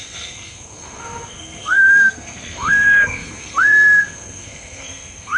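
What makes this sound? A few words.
bird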